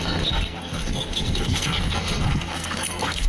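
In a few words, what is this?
dog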